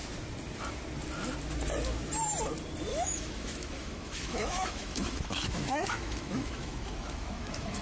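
Small black stray dog whining and whimpering in short high-pitched cries that slide up and down, the excited whining of a dog greeting a person it knows. A sharp knock comes about five seconds in.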